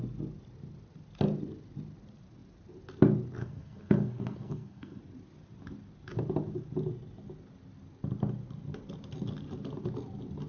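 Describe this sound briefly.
Hand screwdriver driving M3 bolts through a 3D-printed plastic extruder body into a stepper motor: scattered light knocks and clicks of the tool and parts being handled.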